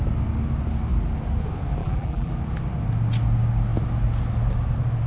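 A steady low motor drone that grows stronger about halfway through, with a few light ticks over it.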